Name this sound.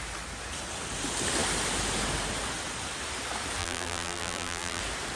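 ocean waves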